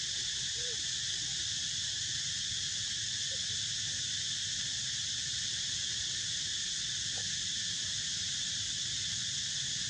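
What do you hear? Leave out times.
Loud, steady high-pitched drone of an insect chorus, unchanging throughout.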